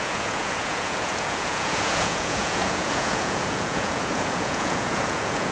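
Surf: small waves breaking and washing up a sandy beach, a steady rushing hiss that swells a little about one and a half seconds in.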